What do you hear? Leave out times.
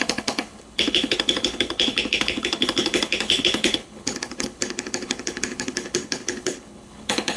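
Rapid key presses on an RK G68 keyboard's stabilized keys (spacebar, Enter, Backspace and Shift): quick runs of clacks broken by a few short pauses. The stabilizers are lubed with Krytox 205g0, and the Bandaid mod under them runs all the way onto the PCB, which gives a crappy, mushy sound.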